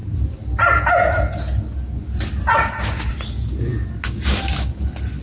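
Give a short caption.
Chickens calling.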